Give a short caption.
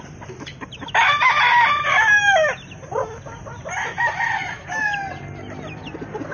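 Gamefowl roosters crowing.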